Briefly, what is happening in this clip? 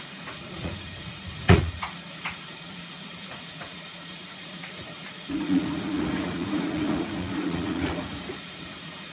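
Cups and cutlery clinking over a steady background hiss and hum.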